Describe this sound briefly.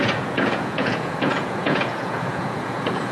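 Early-morning construction noise from across a street.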